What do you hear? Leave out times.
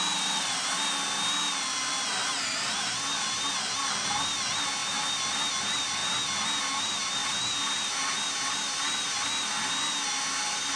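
Kobalt brushless hammer drill running without pause under heavy load, cutting a 3-inch hole saw through a thick wooden board.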